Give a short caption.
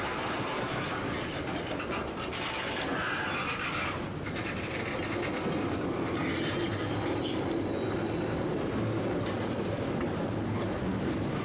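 Freight train of railroad tank cars rolling past close by: steady clatter of steel wheels over the rails, with a few brief wheel squeals.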